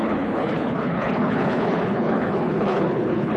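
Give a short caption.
Jet roar of a USAF Thunderbirds F-16 Fighting Falcon's single Pratt & Whitney F100 turbofan as the jet climbs steeply away; loud and steady, its pitch sinking lower as it recedes.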